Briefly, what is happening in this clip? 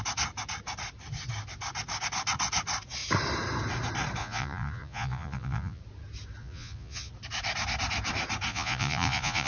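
Sharpie fine-point marker scribbling rapidly back and forth on sketchbook paper, a faint scratchy rubbing as an area is filled in solid black, with a few brief pauses.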